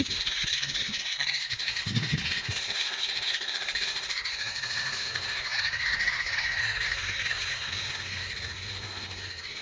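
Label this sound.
model steam locomotive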